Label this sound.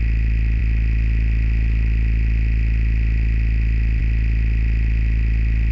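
drone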